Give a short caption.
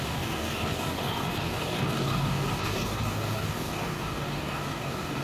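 2003 Ford F350's 7.3L turbo diesel V8 idling steadily.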